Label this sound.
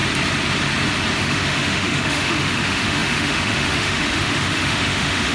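machinery hum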